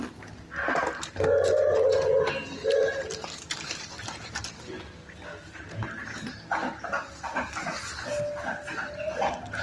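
A dog in a shelter kennel calling out: a loud drawn-out bark or howl about one and a half seconds in and a shorter one near three seconds, followed by softer scattered noises.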